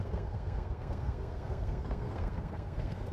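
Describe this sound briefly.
Wind buffeting the microphone of a rider moving along on a Onewheel: a steady, gusty low rumble.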